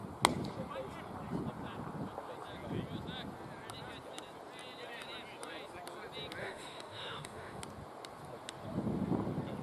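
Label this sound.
cricket ball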